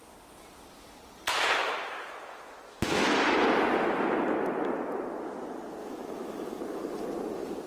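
Brocade Crown single-shot firework tube: a sharp launch report with a short hissing tail about a second in, then a louder bang of the shell bursting a second and a half later. The burst is followed by a long reverberating rumble that slowly fades over several seconds.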